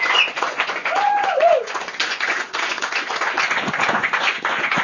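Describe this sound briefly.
Audience clapping.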